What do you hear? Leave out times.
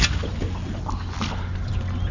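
Steady low hum of a small fishing boat's motor.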